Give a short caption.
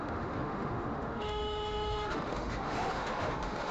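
Steady road and wind noise of a car driving at highway speed, recorded by a dashcam inside the car.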